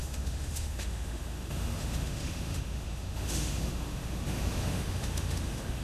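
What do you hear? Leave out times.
The Cummins VTA28 V12 diesel engine of a 500 kW generator set running steadily, a low rumble.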